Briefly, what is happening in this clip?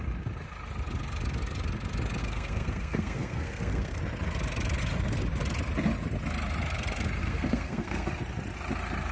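Farmtrac 60 EPi PowerMaxx tractor's three-cylinder diesel engine running under load while pulling a heavily loaded trolley through loose sand.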